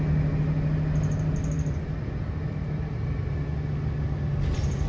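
Steady low rumble and hum of a moving vehicle, with faint high squeaks twice: about a second in and again near the end.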